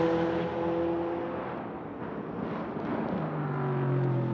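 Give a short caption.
Nissan VK56 5.6-litre V8 of a Ligier JS P320 LMP3 prototype at full throttle, passing and pulling away.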